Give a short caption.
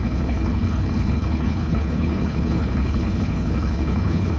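ATV engine idling steadily close by, an even running hum with no revving.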